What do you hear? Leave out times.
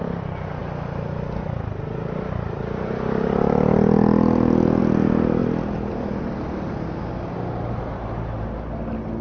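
Slow-moving street traffic heard from a motor scooter: a steady low rumble of engines and road.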